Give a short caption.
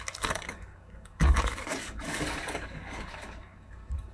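Trading cards and packs being handled: irregular rustling and small clicks as cards are slid and sorted.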